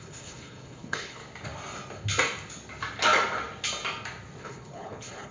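Light metallic clinks and scrapes from a steel square tube being handled and shifted on a drill stand's base, the two loudest knocks about two and three seconds in.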